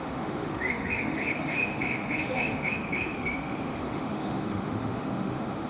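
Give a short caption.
Steady chorus of crickets and other insects, a constant high drone with a pulsing trill beneath it, with scattered small chirps.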